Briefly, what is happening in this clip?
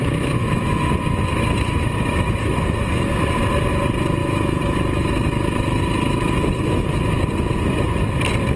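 Kawasaki KLR dual-sport motorcycle's single-cylinder engine running steadily at cruising speed, with steady wind and road noise.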